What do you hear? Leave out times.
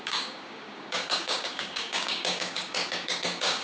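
Hand slapping and patting a soft lump of slime on a countertop.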